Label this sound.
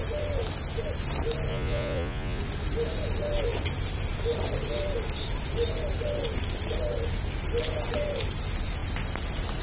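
dove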